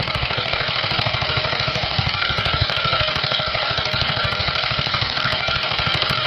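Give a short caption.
Nelson Bros. Model 3VSG single-cylinder air-cooled gasoline engine running steadily, its exhaust firing in a rapid, even beat.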